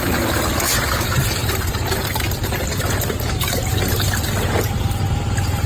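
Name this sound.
scissors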